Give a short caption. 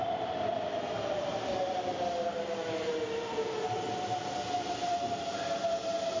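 Keisei 3700 series electric train braking into a station: its Toyo GTO-VVVF inverter and traction motors whine in several tones that fall steadily in pitch as it slows, over continuous wheel-on-rail rumble.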